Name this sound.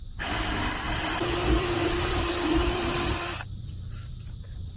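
drill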